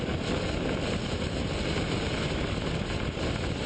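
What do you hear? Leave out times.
Motorcycle riding at speed: steady wind rush on the microphone over the engine running underneath.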